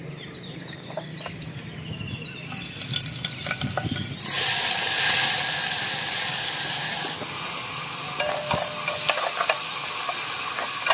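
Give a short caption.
Food sizzling as it fries in a pan while being stirred, with quick scraping clicks of a spatula against the pan.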